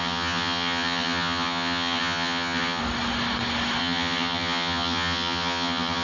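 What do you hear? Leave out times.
Hot air rework station blowing a steady hiss of hot air through a wide nozzle onto a USB-C charge port, melting its solder to free the port. A low steady hum runs underneath.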